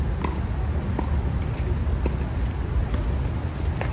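Scattered sharp knocks and taps over a steady low rumble.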